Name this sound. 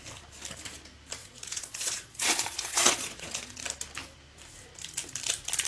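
card pack wrapper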